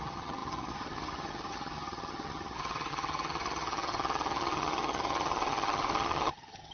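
A small engine running steadily with a rattling drone, getting louder about two and a half seconds in and cutting off abruptly near the end.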